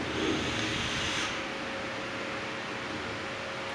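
A soft hiss of air drawn through a vape tank's airflow and heated coil during an inhale, lasting about the first second and a half. After it only a faint steady room hum remains.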